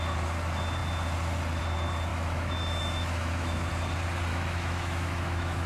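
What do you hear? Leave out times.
Heavy diesel earthmoving machinery running hard.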